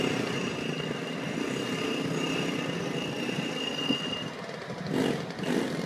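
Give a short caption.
Several mopeds running as a group rides off down the street, their engine sound fading as they move away.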